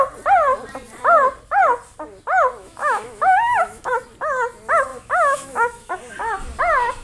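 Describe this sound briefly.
Newborn puppy whining.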